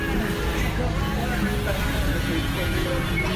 Soundscapes > Urban
Street Ambience, Chinatown, Bangkok, Thailand (Feb 22, 2019)
Field recording of lively street sounds in Chinatown, Bangkok, Thailand, captured on February 22, 2019. Includes traffic noise, vendors, and the characteristic energy of the neighborhood.